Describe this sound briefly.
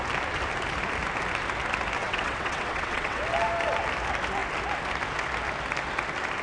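Concert audience applauding steadily.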